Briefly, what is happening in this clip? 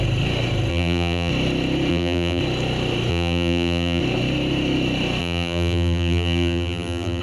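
A few scuffs and knocks.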